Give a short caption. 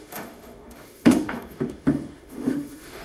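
Stainless steel double-bowl kitchen sink being flipped over and set down upside down: a series of knocks and clunks.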